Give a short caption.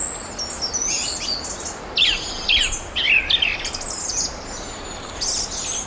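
Small songbirds chirping and singing, many short high-pitched calls and quick trills overlapping, over a low steady background of outdoor noise.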